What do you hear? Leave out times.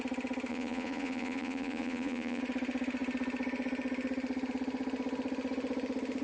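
Elgi 3 HP twin-cylinder air compressor pump, belt-driven by its electric motor, running steadily and smoothly with a fast, even pumping beat as it fills its receiver tank.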